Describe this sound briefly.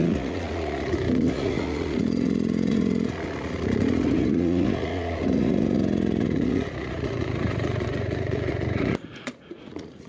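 2023 Beta X Trainer 300 two-stroke dirt bike engine running steadily.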